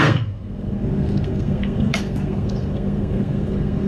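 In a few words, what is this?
blender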